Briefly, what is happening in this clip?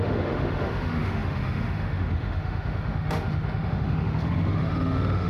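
Mini Cooper S engine running steadily as the car moves off.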